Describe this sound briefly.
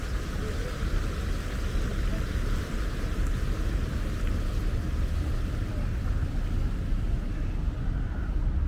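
Steady outdoor city background: an even wash of noise over a low traffic rumble, with no single event standing out.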